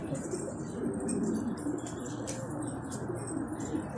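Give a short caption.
Domestic pigeons cooing in a steady murmur, with wing flaps and many small clicks of pecking at the ground.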